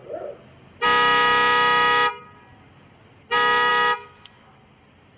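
Vehicle horn sounded twice, very loud and at one steady pitch: a blast of just over a second, then a shorter one about a second later.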